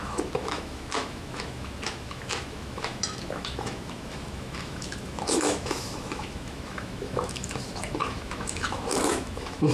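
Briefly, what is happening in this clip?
Close-miked eating: chewing and slurping noodles and meatball in spicy broth, with many small wet mouth clicks. A fork and spoon clink now and then against a ceramic bowl.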